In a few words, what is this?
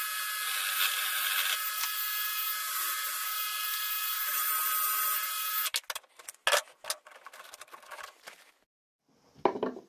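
drill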